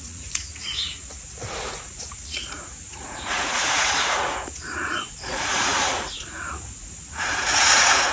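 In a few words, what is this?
breath blowing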